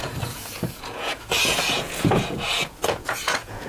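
A wooden scroll frame being pulled out of a wooden rack: wood sliding and rubbing, a knock about halfway through, then a few sharp clicks of wood against wood.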